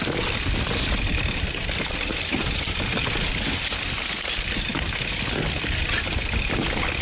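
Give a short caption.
Mountain bike riding down a rough trail over dry leaves and stones: steady tyre noise and a low rumble, with frequent sharp knocks and rattles as the bike hits rocks and bumps.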